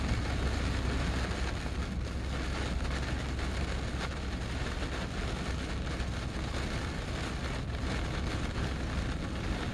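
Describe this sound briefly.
Steady rush of a car driving on a wet road in the rain, tyre and rain noise over a low rumble from the vehicle.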